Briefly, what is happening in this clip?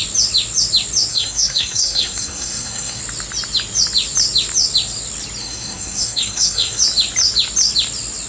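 A songbird singing the same phrase over and over.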